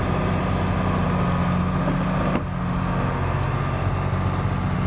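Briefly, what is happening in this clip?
John Deere 690B excavator's turbo diesel engine running loud while the boom and bucket dig.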